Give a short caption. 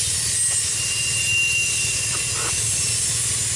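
Double-stack intermodal container train's well cars rolling past: a steady rumble of steel wheels on rail with a constant high hiss, and a few brief faint high squeals.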